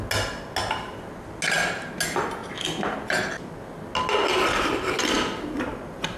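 Steel spoon clinking in a pressure cooker and set down in a steel bowl, then the pressure cooker lid fitted and its handle pressed shut: a series of separate metal clinks and knocks, some ringing briefly.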